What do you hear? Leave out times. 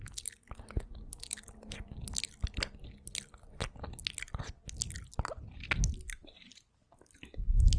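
Close-up wet mouth sounds and tongue licking on a Blue Yeti microphone: a dense, irregular run of wet clicks and smacks.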